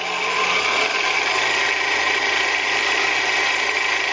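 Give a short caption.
Home-built gear-driven vertical milling head running and cutting a scrap aluminium block with a dull end mill: a loud, steady machining noise with a high whine, sped up fourfold.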